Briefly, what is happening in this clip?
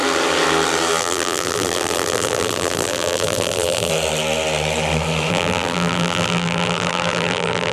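Speedway bikes' 500 cc single-cylinder engines racing round the track, their note rising and falling as they go through the bends and down the straights.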